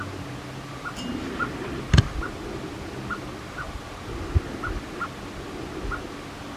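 Short, high call notes from an animal, repeating irregularly about every half second. A single sharp knock comes about two seconds in.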